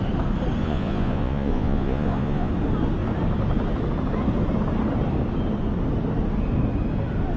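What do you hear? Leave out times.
Busy city-square ambience: a steady low rumble with indistinct chatter of passers-by throughout and no single event standing out.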